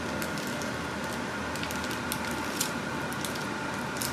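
Scattered small crinkles and clicks of a plastic bag being handled and opened by hand, over a steady low hum.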